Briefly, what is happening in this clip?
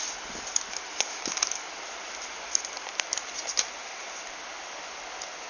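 Paper rustling and crinkling as it is handled, with scattered small clicks over a steady hiss.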